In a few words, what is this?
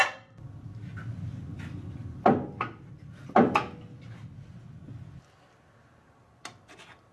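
differential gears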